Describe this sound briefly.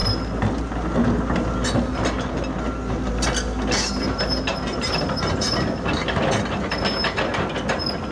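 Kobelco SK150LC excavator running on its Isuzu four-cylinder turbo diesel while its steel-tracked undercarriage clanks and clicks as the machine moves. Short high squeals of metal on metal come and go throughout.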